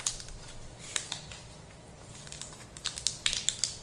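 Trading-card packs and cards being handled and opened: irregular soft crinkles and small clicks of wrapper and card stock.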